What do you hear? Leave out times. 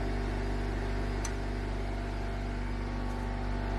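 A steady machine hum runs throughout.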